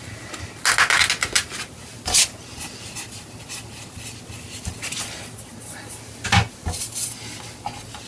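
Hands handling plastic sugarcraft tools and a plastic board on a hard work board: a quick run of small clicks and taps about half a second in, another tap shortly after, and a sharper knock later on.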